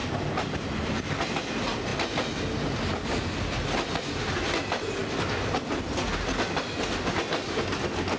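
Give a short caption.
Loaded freight flatcars rolling steadily past close by. The steel wheels clack over the rail joints on top of a continuous rumble.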